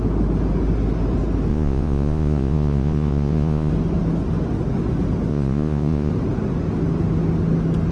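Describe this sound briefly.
Steady cabin noise of an Airbus A330 airliner in flight: a constant low rush of engine and airflow noise.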